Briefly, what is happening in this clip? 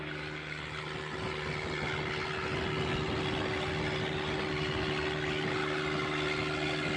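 Tractor diesel engines running loud under heavy load, pulling against each other in a tug-of-war.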